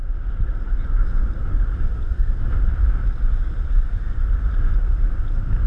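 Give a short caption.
Strong wind rumbling across the camera microphone, with choppy water sloshing against a small boat's hull.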